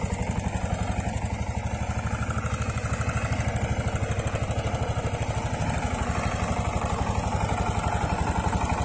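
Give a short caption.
Single-cylinder diesel engine of a two-wheel walk-behind power tiller running steadily under load while it pulls a rotary tiller through dry field soil, with a fast, even exhaust beat.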